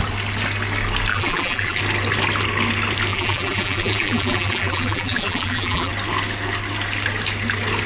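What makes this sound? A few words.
washing machine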